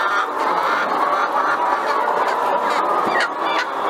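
A large flock of caged laying hens calling together in a steady, dense din, with a few louder, higher calls near the end.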